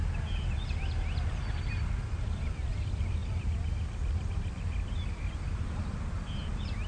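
Steady low rumble of wind on the microphone, with birds chirping and calling in short bursts of rising and falling notes in the background.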